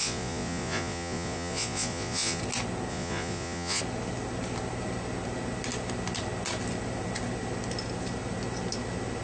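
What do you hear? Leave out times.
Small, irregular clicks and taps of metal screwdriver bits being picked out of a bit case and handled, over a faint steady low hum.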